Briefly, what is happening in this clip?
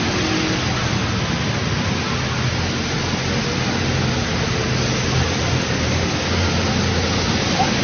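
Steady wet-street ambience in the rain: an even hiss of rain and tyres on wet road under passing traffic, with passers-by talking now and then.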